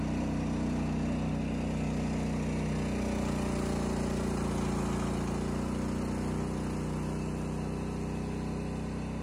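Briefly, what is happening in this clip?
Engine driving a hydraulic log loader, running steadily while the grapple lifts and swings logs, its pitch dipping and recovering briefly a couple of times as the hydraulics take the load.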